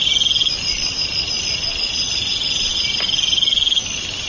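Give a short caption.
Night-time chorus of crickets and other insects chirping and trilling.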